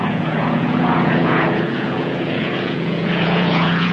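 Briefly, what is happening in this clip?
Steady drone of a propeller aircraft's engines.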